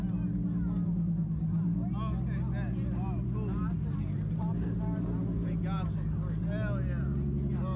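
Nissan 350Z's swapped-in VQ35HR 3.5-litre V6 idling steadily just after a burnout, with the engine running hot.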